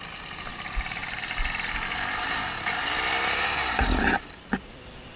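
Small dirt bike engine running, heard from the rider's helmet camera. About two and a half seconds in it revs up, then come a few loud knocks, and the engine drops lower and quieter.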